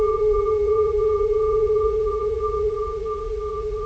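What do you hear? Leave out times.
Singing bowl ringing out at the close of a guided meditation: one steady low tone with a fainter wavering overtone above it, slowly fading away.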